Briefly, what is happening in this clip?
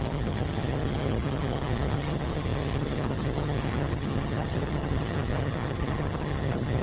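Steady wind rush buffeting the microphone on a BMW R1200GS cruising at road speed, with the boxer-twin engine and tyre noise underneath.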